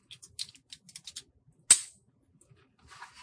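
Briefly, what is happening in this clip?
Hellscythe Beyblade X top's plastic and metal parts (layer, ratchet and driver) handled and clicked together during assembly.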